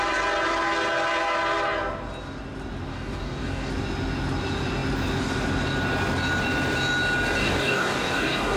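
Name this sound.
freight train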